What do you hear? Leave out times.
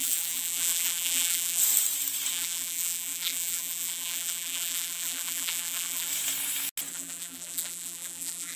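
An uttapam sizzling in oil on an iron tawa, with a few clicks and scrapes of a spatula.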